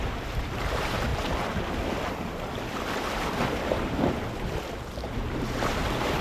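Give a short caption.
Gentle sea waves lapping over a rocky shore.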